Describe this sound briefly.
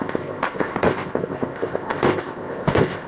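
Fireworks and firecrackers going off in a dense, continuous barrage: many sharp bangs in quick, irregular succession over constant crackling.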